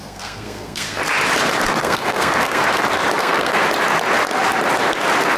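Audience applauding. A brief hush, then the clapping starts about half a second in and keeps going steadily.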